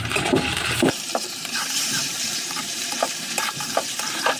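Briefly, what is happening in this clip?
Sliced onions frying in hot oil in a metal kadai, sizzling, while a metal spatula scrapes and clicks against the pan as they are stirred.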